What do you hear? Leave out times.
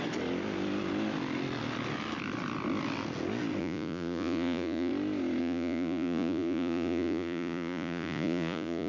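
Dirt bike engine, heard from a camera mounted on the bike, revving up and falling back over and over as it is ridden around a motocross track, its pitch rising on the throttle and dropping off into turns and jumps.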